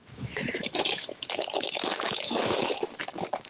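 Small glass beads trickling from a hand into a small plastic zip bag, with the bag's plastic crinkling as it is handled. A run of tiny clicks and rustles, growing busier and louder about halfway through.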